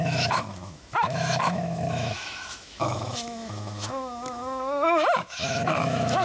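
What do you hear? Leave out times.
Dogs growling in repeated low rumbles as they tug and tear at a plush toy crocodile.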